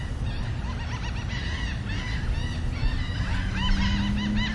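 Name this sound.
birds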